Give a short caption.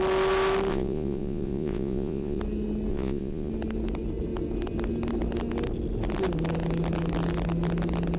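Competition car's engine heard from inside the cabin, running hard at fairly steady revs.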